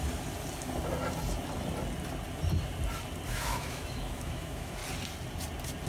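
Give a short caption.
Soup simmering steadily in an open pot, with a few soft knocks and rustles as handfuls of chopped greens are dropped in.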